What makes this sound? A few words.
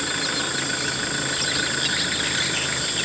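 vehicle engine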